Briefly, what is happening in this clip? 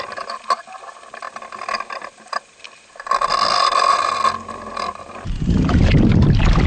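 Muffled rushing and rattling of water over an underwater camera clipped to the fishing line while a hooked tope is hauled up.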